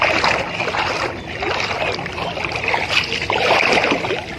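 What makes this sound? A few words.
water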